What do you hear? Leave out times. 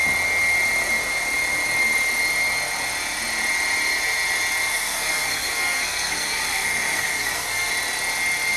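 Electric 700-size RC helicopter hovering at low head speed (around 1100 rpm), with a steady high whine over the rotor's whoosh.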